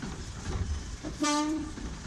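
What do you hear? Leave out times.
Narrow-gauge train in motion: a steady rumble and rattle of the carriage running on 2 ft gauge track behind a Baguley-Drewry diesel locomotive.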